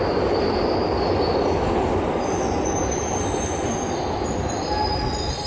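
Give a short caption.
Glasgow Subway train running into a platform and braking.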